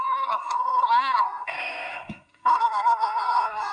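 A man's high-pitched, squealing laugh-cry from a laughter-yoga teacher, held on one steady note with a wavering start. It breaks off about two and a half seconds in and then starts again.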